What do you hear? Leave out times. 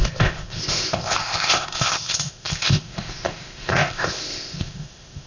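Plastic wrap around a stack of trading cards being torn open and crinkled by gloved hands. Several light clicks and taps from handling the box and cards come first.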